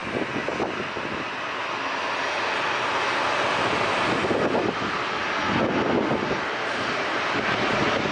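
Jet engines of a Boeing 737 airliner on final approach with its gear down: a steady rushing drone that grows gradually louder as the plane comes closer.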